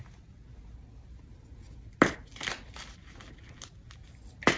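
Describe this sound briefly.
Wet blocks of gym chalk crushed in the hand, crunching and crumbling, with chunks and powder falling back into a plastic bowl of broken chalk. The crunches come irregularly.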